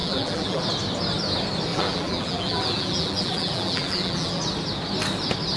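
Many caged songbirds chirping and singing at once in a dense, steady chorus of rapid, high-pitched chirps and trills.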